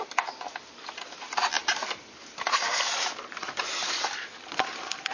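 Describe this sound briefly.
A string of irregular knocks, clicks and short scraping rubs from handling the plastic case of a Toshiba CD/radio boombox while its power cord is plugged into the socket on the back.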